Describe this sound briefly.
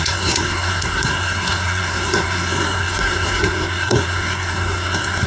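Scattered small clicks and taps as fingers and tweezers handle a Sony Xperia Z1's replacement battery and flex cable in the opened phone frame, over a steady low hum.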